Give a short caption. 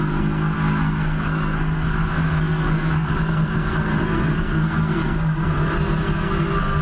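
Superclass ski race boat's engine running flat out at racing speed, a loud steady drone whose pitch dips slightly a few times, with the rush of wind and water over the open cockpit.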